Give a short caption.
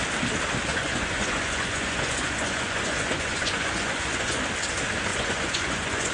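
Steady rain falling.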